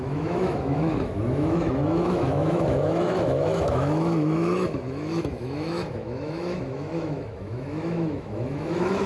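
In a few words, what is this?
UTV engine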